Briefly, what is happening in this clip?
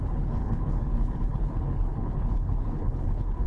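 Audi S4 B9 Avant heard from inside the cabin.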